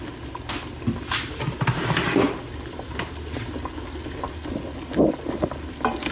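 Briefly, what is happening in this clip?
Herbal soup bubbling in a stainless steel stockpot while a white plastic ladle stirs it, knocking against the pot several times.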